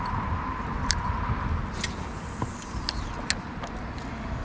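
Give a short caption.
Steady low outdoor rumble.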